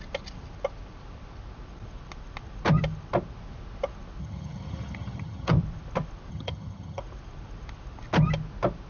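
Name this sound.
door lock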